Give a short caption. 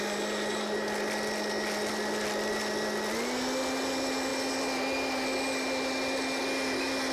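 Electric blender running steadily, blending kale leaves, almonds, lime, frozen banana and water into a smoothie.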